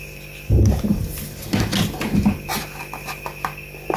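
Cardboard packaging being handled: the earphones' paper holder and the phone box, with scattered clicks and rustles. A few low muffled sounds come in among them, the loudest about a second in.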